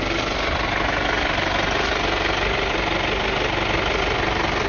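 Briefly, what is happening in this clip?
Kia Sportage's four-cylinder common-rail diesel (CRDi 16V) idling steadily, heard close up in the open engine bay.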